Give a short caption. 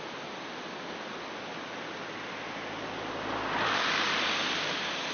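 River in flood rushing past under a bridge, a steady loud rush of water.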